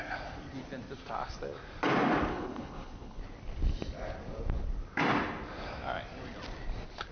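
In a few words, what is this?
cornhole bag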